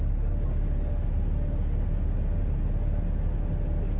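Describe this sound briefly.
A double-decker bus's diesel engine running, heard from inside on the upper deck as a steady low rumble.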